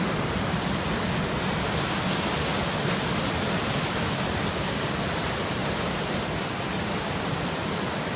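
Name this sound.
floodwater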